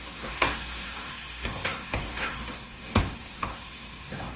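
Metal ladle stirring soaked basmati rice into sizzling tomato masala in a pressure cooker, with a steady sizzle and several irregular scrapes of the ladle against the pot.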